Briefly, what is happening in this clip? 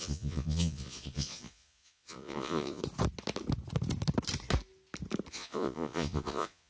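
An African grey parrot's beak picking and tearing at the tape that holds the phone to the wall, close to the microphone.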